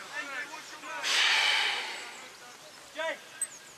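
A loud breathy exhale close to the microphone, about a second in, rising quickly and fading over about a second and a half, with distant players' shouts around it.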